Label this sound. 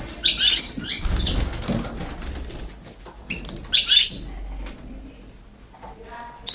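songbird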